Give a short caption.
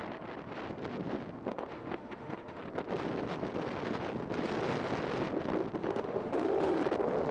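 Wind buffeting the microphone of a camera on a moving ATV, with the ATV's engine running underneath.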